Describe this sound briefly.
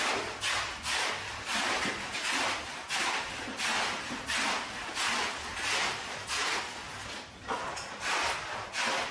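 Rug washing.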